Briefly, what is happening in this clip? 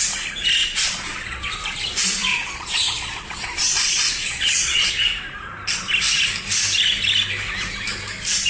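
Budgerigars chattering in a rapid, unbroken run of high squawks and chirps: the excited courtship chatter of a male budgie mating.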